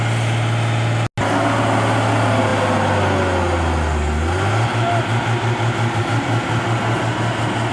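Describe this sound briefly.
Heavy diesel engine of a Dynapac single-drum road roller running steadily with a deep hum.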